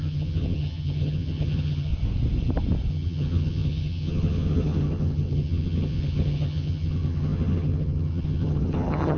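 Wind buffeting the camera's microphone as a road bike descends at speed, a loud, steady, deep rumble that runs without a break.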